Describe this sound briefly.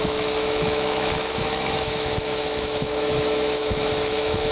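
Align T-Rex 500 electric RC helicopter flying low, its motor and rotors giving a steady, even-pitched whine over an uneven low rumble.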